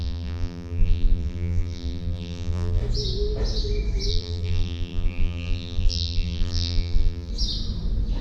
Berlin Bürknerstr., backyard window - Hinterhof / backyard ambience
10:03 Berlin Bürknerstr., backyard window
(remote microphone: AOM5024HDR | RasPi Zero /w IQAudio Zero | 4G modem